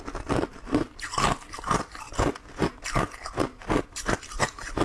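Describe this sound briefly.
Hard clear ice cubes being bitten and crunched between the teeth close to a clip-on microphone: a dense, continuous run of sharp crunches.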